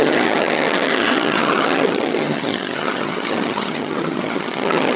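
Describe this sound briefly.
Wind buffeting the microphone over the rush and splash of waves along the hull of a sailboat under way in open sea.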